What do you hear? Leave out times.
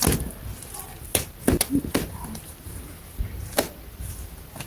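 Handfuls of wet mud slapped and pressed onto a mud wall by hand while plastering it, an irregular series of about eight sharp slaps.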